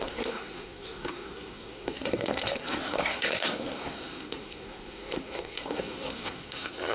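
Light clicks and scrapes of a small hand screwdriver and screws working against a metal bar-clasp wallet frame. They come irregularly and bunch together about two and three and a half seconds in, over a faint steady hum.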